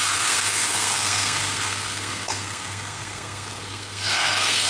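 Ragi dosa batter sizzling as it hits a hot nonstick tawa from a steel ladle. The sizzle fades, with a single click about two and a half seconds in, then swells again near the end as more batter is poured on.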